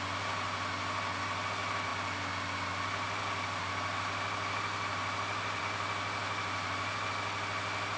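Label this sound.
motorcycle engine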